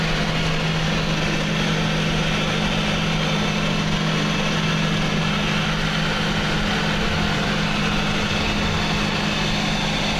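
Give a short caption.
Makita DRC300 robotic vacuum cleaner running as it drives over a dusty concrete floor: a steady motor hum with a low drone under an even fan hiss.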